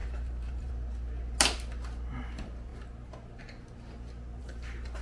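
Plastic clicks and snaps as the Snoo bassinet's mesh liner edge is pressed by hand into its frame rim and engages: one sharp snap about one and a half seconds in, then several lighter clicks. A steady low hum runs underneath.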